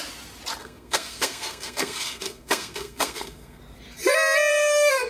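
Paper party blowers (noisemakers) being blown: a few short, breathy puffs first, then near the end one loud, steady buzzing toot of about a second that sags in pitch as it stops.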